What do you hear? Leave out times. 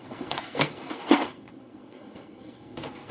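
Handling noises from a plastic foldable reacher and its cardboard-and-plastic packaging on a table: a few sharp clicks and knocks, spread out, with light rustling between them.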